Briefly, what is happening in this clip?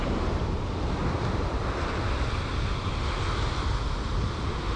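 Surf breaking and washing up the beach, with wind buffeting the microphone in a steady rushing noise.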